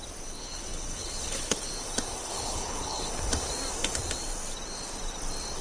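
Insects chirping in a steady pulsing drone over a low rumble, with several sharp taps scattered through it: a weaver bird pecking at a vehicle's side mirror.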